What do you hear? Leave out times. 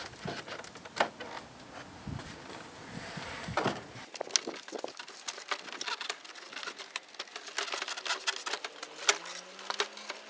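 A plastic interior truck door panel being fitted back onto the door: irregular light clicks, taps and rustles as it is worked into place from the top down.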